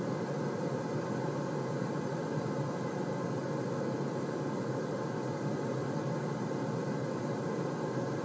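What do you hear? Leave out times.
Steady white-noise track: a constant, deep rushing hiss weighted toward the low end, with no change or break.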